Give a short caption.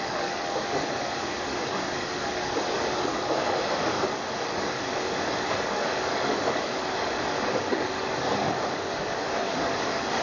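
Nishitetsu 5000 series resistance-controlled electric train running at speed, heard inside the passenger car: a steady motor and gear hum with a few held tones over the noise of the wheels on the rails, with some clickety-clack from the track.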